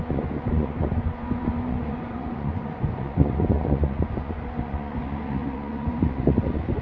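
Wind buffeting the microphone in uneven gusts, the strongest about three and a half seconds in, over a steady machine hum that drops out for stretches.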